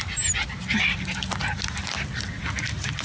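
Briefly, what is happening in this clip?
Two schnauzers on leashes panting as they walk, with footsteps crunching and rustling through dry grass and leaves in short irregular clicks.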